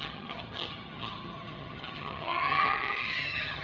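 A single drawn-out animal call with a rising, then falling pitch, starting about two and a half seconds in and lasting about a second, after a few faint knocks in the first second.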